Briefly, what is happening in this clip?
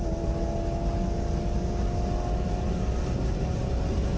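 V8 cars racing side by side at full throttle at highway speed, with heavy wind rush over the engine sound. After a cut, an engine pulls hard from about 60 mph: its revs climb steadily and drop sharply at each of three upshifts.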